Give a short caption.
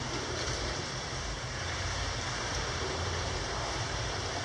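Steady background noise of an indoor pool hall: a constant low rumble with an even hiss of water and air-handling noise over it.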